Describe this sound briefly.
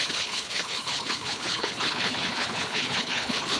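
A machine engine running steadily with a fast, even chugging rhythm.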